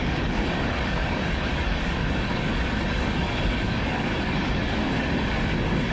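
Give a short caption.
Norfolk Southern diesel freight locomotive's chime horn sounds three blasts.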